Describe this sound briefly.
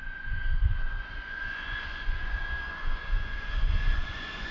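Lockheed C-5 Galaxy's four turbofan engines passing low overhead on landing approach. The engine whine rises slightly in pitch as the aircraft nears.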